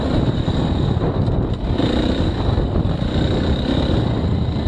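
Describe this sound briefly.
KTM 350 XC-F dirt bike's single-cylinder four-stroke engine running under way on a trail, its pitch rising and falling repeatedly as the throttle is worked.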